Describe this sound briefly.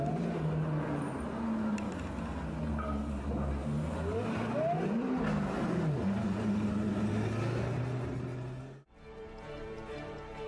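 Hennessey Venom GT's twin-turbo V8 revving, loud, its pitch sweeping up and down several times.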